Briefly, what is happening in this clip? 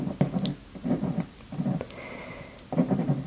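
Pen writing on paper, with small clicks and scratches, over a soft, low voice murmuring in four short stretches.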